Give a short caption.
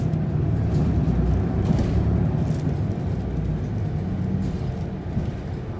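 Inside the cabin of a moving Isuzu Erga city bus (PKG-LV234L2): the inline-six diesel engine hums steadily under road noise.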